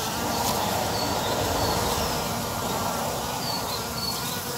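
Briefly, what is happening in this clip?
Honeybees buzzing in flight around flowers. The hum swells and fades as bees pass close.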